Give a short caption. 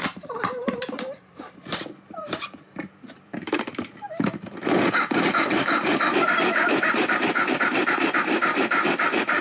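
Manual push-down plunger chopper, a plastic jar, being pumped by hand to chop red onion.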